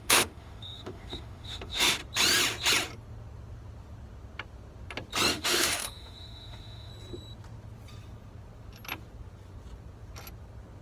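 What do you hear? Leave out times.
A wrench working the front brake caliper's mounting bolts.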